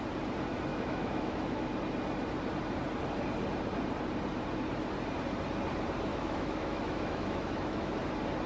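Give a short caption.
Steady machinery din of a ship's engine room.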